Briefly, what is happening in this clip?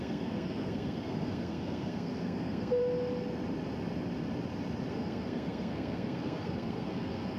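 Steady cabin noise of an airliner in flight: an even, low rush of engine and airflow.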